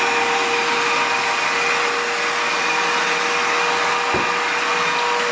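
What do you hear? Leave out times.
Cordless wet-dry floor washer running steadily as its roller head mops a tiled floor: a steady rushing of suction air with a constant motor hum.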